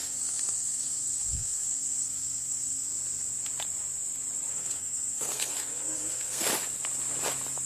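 Steady high-pitched insect drone of a summer woodland, with a few sharp footstep crunches on the gravel creek bed, most of them in the second half.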